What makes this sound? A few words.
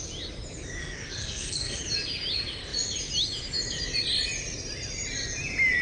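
bird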